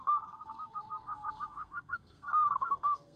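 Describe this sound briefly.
Zebra dove (perkutut) singing, phrase after phrase of rapid staccato cooing notes with short pauses between.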